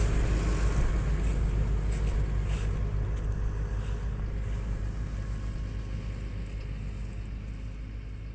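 Tractor diesel engine running steadily, growing gradually fainter.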